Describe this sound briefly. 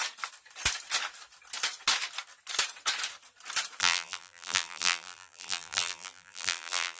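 Wooden hand loom weaving at a steady pace: the shuttle clacks across in its box and the batten beats each weft thread in. The result is a continuous, even rhythm of sharp wooden knocks.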